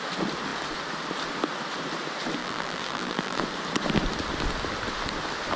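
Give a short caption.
Steady rain falling on dense forest foliage, an even hiss.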